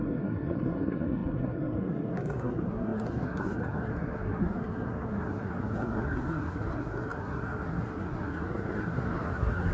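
Steady wind rumble on the microphone, with a faint higher hiss in the background.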